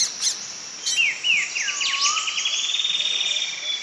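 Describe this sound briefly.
Songbirds singing.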